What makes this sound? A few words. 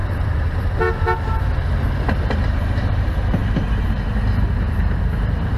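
vehicle horn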